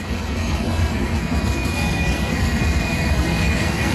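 Freight cars of a limestone train rolling past: a steady low rumble of steel wheels on rail, with a faint steady high ring above it.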